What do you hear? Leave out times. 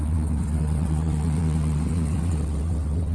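Cammed, tuned 6.0-litre V8 petrol engine of a Chevrolet Silverado 2500HD running just after a cold start, heard at the exhaust, at a steady fast idle with the lumpy, choppy beat of the aftermarket cam.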